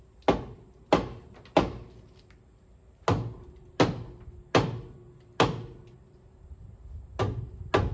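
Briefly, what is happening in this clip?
Dead-blow hammer striking a seized rear brake drum of a 1963 Studebaker Lark, about fifteen hard blows in three runs, each a heavy thunk with a brief metallic ring from the drum. The drum is locked up with rust after long sitting and is being beaten loose.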